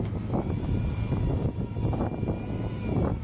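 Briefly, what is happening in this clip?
Fishing boat's engine running with a steady low drone, with faint high whining tones and a rushing noise over it.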